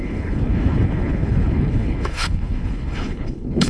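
Wind buffeting an action camera's microphone in flight under a paraglider: a loud, steady low rumble. A faint thin whistle fades out about two seconds in, and a few short sharp crackles follow in the second half.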